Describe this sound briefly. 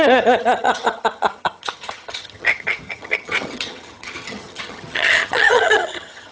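English cocker spaniel puppy yapping in play.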